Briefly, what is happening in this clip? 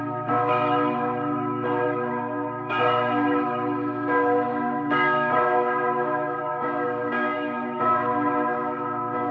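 Several large bronze church bells, cast by Ruetschi of Aarau in 1927, swinging and ringing together in a peal.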